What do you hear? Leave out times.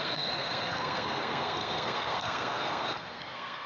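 Volleyball being played in a large hall: a din of many players' and spectators' voices, with the sharp smacks of the ball being hit.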